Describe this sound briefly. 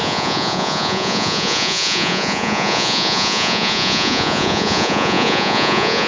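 Saab JAS 39 Gripen's Volvo RM12 turbofan running on the ground, its rushing, hissing jet noise growing steadily louder as the engine spools up.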